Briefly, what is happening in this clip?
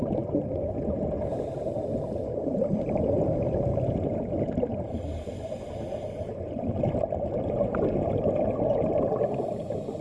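Scuba diver breathing through a regulator underwater.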